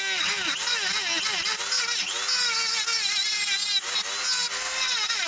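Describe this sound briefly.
Handheld rotary tool running at a high whine while its small bit grinds out a hole in a steel knife blank. The pitch dips and recovers over and over as the bit is pressed in and eased off.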